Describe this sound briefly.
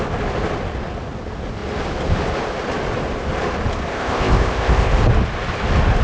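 Steady rain and wind.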